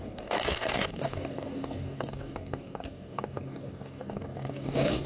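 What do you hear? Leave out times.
Mountain bike riding down a rough dirt and rock trail through brush: tyres crunching and the bike rattling.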